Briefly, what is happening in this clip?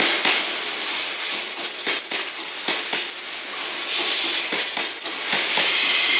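JR Freight EF210 electric locomotive hauling a container freight train passes close by.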